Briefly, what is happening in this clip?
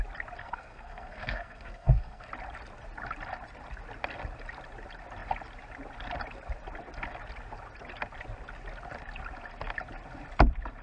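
Sea kayak being paddled: steady paddle-stroke splashing and water washing along the hull, with a few low thumps.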